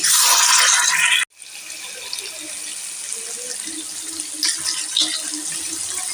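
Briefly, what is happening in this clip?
Cooking sounds from a pan of potato curry.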